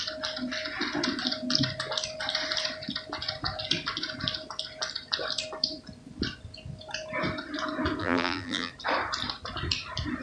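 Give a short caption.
Cat lapping milk.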